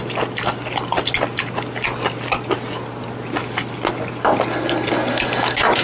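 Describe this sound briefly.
Close-up eating sounds: a man biting and chewing a Chinese seafood stir-fry (palbochae).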